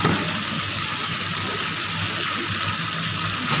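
Raw mango slices sizzling in mustard oil and melting sugar in a kadhai: a steady frying hiss, with a faint tick or two in the first second.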